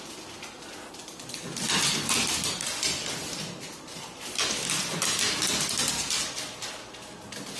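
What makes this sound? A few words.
dog claws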